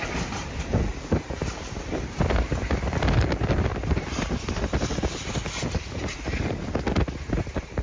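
Hurricane-force wind blowing in violent, irregular gusts with wind-driven rain, buffeting the microphone with low thumps.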